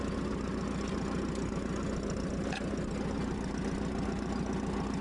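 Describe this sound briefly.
Small tractor's engine running steadily at idle, with an even pulsing beat. A few light clicks are heard over it.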